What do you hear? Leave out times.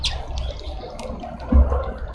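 Water trickling and splashing.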